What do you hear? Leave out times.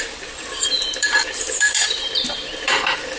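Creamy sauce simmering and sizzling in a nonstick frying pan as it is poured in from a bowl and stirred with a silicone spatula, with scattered sharp clinks of a spoon and bowl against the pan.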